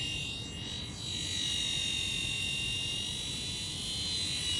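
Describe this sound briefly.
Helimax Blackhawk RC scale helicopter in flight: a high-pitched motor and rotor whine whose pitch wavers and whose loudness swells and fades as the helicopter moves about the sky.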